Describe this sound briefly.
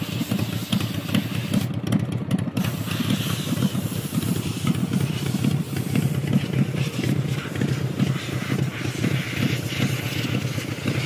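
S&S 88 cubic-inch V-twin engine of a custom rigid-frame chopper running at a steady speed, a continuous rapid pulsing beat.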